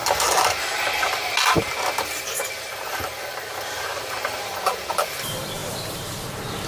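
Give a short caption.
Handwork on a vintage electrotherapy unit's metal faceplate: irregular small clicks, scrapes and light taps as screws are turned out with a small screwdriver and set down in the open case lid.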